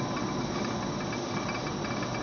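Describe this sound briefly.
Laboratory stirrer running steadily during a dissolution test: an even hiss with a faint steady hum.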